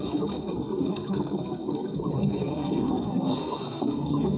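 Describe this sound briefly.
Scuba diver breathing underwater: a continuous rumble and gurgle of exhaled bubbles.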